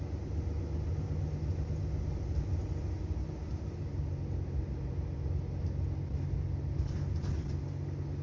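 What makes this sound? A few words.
bus engine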